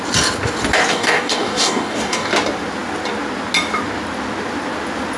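A metal serving spoon clinks and scrapes against a metal cooking pot and a plate while cooked rice is served out. There is a quick run of clinks and knocks in the first three seconds, then one ringing clink near four seconds.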